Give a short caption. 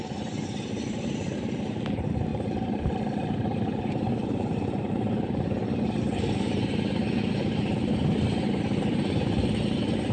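An engine running steadily and unseen.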